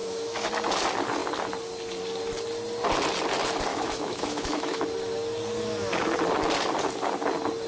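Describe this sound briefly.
Bissell bagless upright vacuum cleaner running with a steady motor whine over shag carpet, picking up dry cereal and candy pieces. About five bursts of crunching and rattling come through as the pieces are sucked up.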